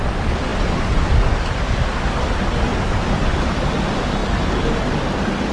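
Steady rushing of a shallow stream flowing over rocks, with wind rumbling on the microphone.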